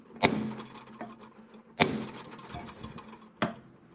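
Hammer blows on the housing of a seized 136-amp Jeep alternator, about one every second and a half, each a sharp strike with a short metallic ring, the third one lighter. They are meant to break the stuck housing halves apart.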